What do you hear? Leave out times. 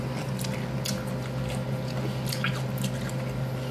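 Biting into a kosher dill pickle and chewing it, with scattered crisp crunches.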